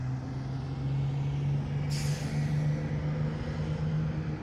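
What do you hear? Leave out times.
City bus engine running with a steady low drone.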